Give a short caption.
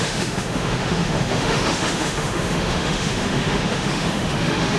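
Freight train of open-top hopper cars rolling past close by: a steady rumble of wheels on rail, with irregular clacks as the wheels cross the rail joints.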